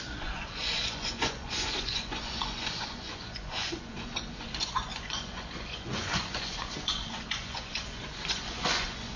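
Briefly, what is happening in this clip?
Cooked whole prawns being peeled by hand and eaten close to the microphone: shells crackling and snapping in many irregular sharp clicks, with chewing between them.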